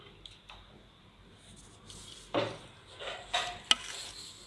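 Raw mutton pieces tipped from a bowl into a pan of water, landing with a few wet plops and splashes from about halfway in. A sharp clink of the bowl against the pan comes near the end.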